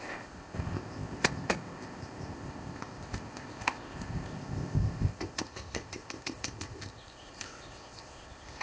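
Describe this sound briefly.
A string of irregular sharp clicks and knocks of objects being handled.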